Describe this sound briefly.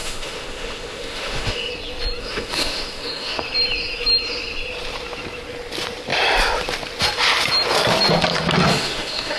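Firewood work in a beech wood: split beech wood knocking and clattering as it is axed and handled.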